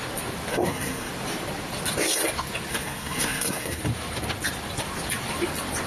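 People eating rice and small-fish curry by hand: chewing and mouth smacks with scattered small clicks, and one louder noisy sound about two seconds in.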